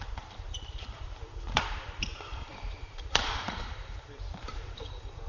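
Badminton rackets striking a shuttlecock in a rally: three sharp cracks, roughly two seconds apart, with brief high squeaks of court shoes on the mat between them.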